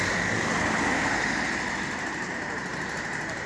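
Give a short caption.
Street traffic.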